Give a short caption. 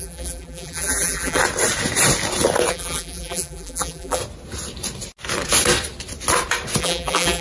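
Black disposable gloves being pulled onto the hands: rubbery rustling and stretching with several sharp snaps of the glove material.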